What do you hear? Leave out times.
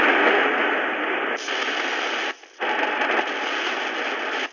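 Shortwave static hissing from the Prunus J-150 BTS radio's speaker as its tuning knob is turned.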